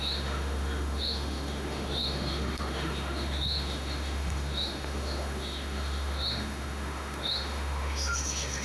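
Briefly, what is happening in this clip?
Outdoor ambience with small birds chirping repeatedly over a steady background.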